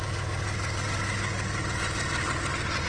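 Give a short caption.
A GE WDG-4G diesel-electric freight locomotive, with a 12-cylinder GEVO engine, draws near and passes.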